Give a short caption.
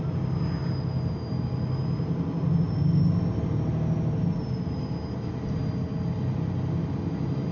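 MAN NG313 articulated bus's D2866 turbocharged horizontal six-cylinder diesel heard from inside the passenger cabin.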